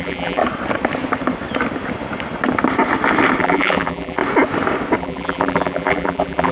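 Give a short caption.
Scattered light clicks and rustling.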